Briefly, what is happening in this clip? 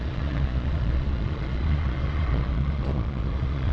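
Motorcycle riding along a road: steady engine drone mixed with wind rushing over the microphone.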